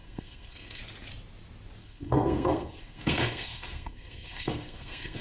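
Bread dough being kneaded by hand in a plastic bowl, with a little warm water poured in first: soft squishing and handling sounds with several short knocks, the loudest about two and three seconds in.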